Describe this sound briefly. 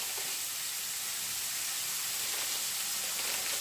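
Diced pancetta sizzling steadily as it fries in a pan, with a few sharp crackles.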